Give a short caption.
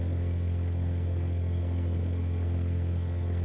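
A loud, steady low hum with a stack of higher overtones, unchanging in pitch and level throughout.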